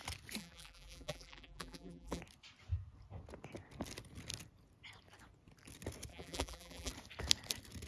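A cat chewing and biting a meat-stick treat held in its plastic wrapper: irregular small crunches and clicks of chewing, with the wrapper crinkling.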